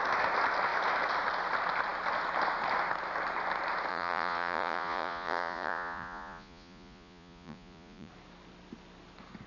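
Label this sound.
applause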